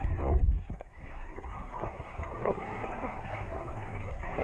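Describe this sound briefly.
Sea water sloshing and gurgling around a submerged camera, muffled, with irregular low thuds from a swimmer's movements.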